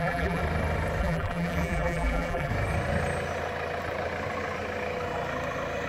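Clark forklift engine running as the truck drives along carrying a stack of wooden pallets. The engine note shifts about halfway through.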